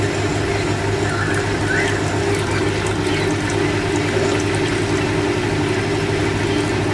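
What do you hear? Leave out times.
Fisher & Paykel Washsmart top-loading washing machine agitating a load in water: a steady motor hum with a fast, even churning rhythm that does not change.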